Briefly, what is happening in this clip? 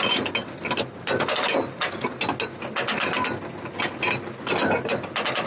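Sipma Z-224/1 small square baler running, its mechanism giving a rapid, irregular clatter of clicks and knocks. The plunger is knocking, which the farmer suspects could be a bearing or the ratchet clutch.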